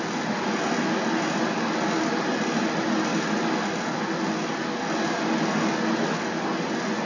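Steady whir of grow-tent air-moving fans: an even hiss with a faint low hum, unchanging throughout.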